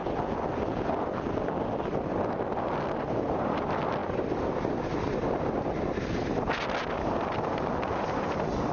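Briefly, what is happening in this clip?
Wind buffeting the camera microphone during a fast downhill ski run, mixed with the hiss of skis sliding over snow.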